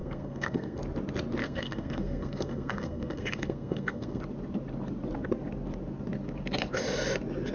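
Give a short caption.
Close-up eating sounds of a person chewing biryani rice and prawn by hand: a steady run of wet mouth clicks and smacks with a few sharper bites.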